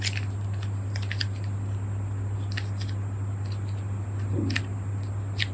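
Soft modelling clay being rolled and pressed by hand into a rose shape, giving scattered faint sticky crackles and clicks, over a steady low hum.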